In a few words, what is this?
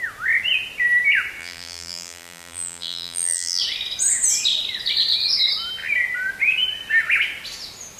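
bird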